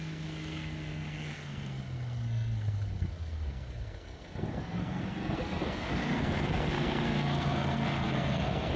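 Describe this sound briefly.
Toyota LandCruiser four-wheel drives' engines working through soft beach sand.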